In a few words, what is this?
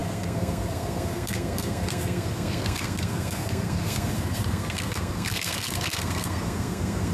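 candy wrapper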